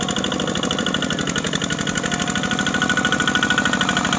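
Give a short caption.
Single-cylinder diesel engine of a two-wheel walking tractor (Kubota ZT-series type) running steadily under load with a fast, even chugging beat as it hauls a loaded rice trailer through deep water and mud.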